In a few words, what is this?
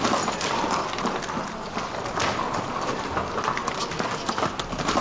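film soundtrack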